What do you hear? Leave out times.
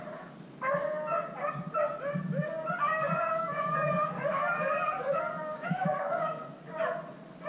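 A pack of beagles baying and howling as they run a rabbit's scent trail, several dogs' voices overlapping almost without a break.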